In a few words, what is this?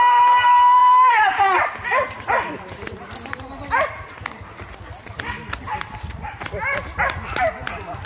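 call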